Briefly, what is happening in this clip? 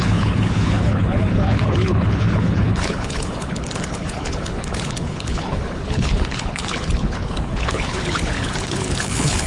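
Wind and water noise on open water from a kayak.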